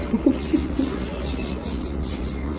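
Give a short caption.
Light rubbing and handling sounds.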